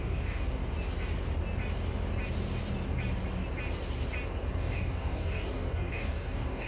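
A small animal calling a short, high chirp about every two-thirds of a second, over a steady low rumble.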